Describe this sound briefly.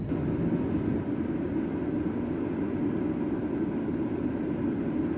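Steady roar of jet engines and airflow inside an airliner cabin in cruise.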